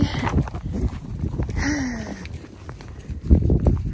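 Footsteps on snow and trampled hay among a herd of beef cattle, with a short low call that falls in pitch about two seconds in and a few dull knocks near the end.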